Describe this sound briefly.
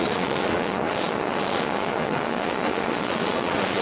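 Ocean surf breaking on a beach.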